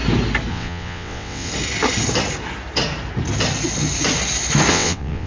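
A few short metallic clinks and knocks of steel rebar being handled and fitted into a column cage, over a steady background hiss.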